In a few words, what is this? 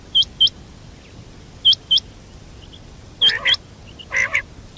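quail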